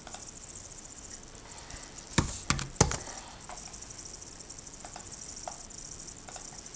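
Computer keyboard keys struck three times in quick succession, a sharp tap each, with a few faint clicks scattered before and after.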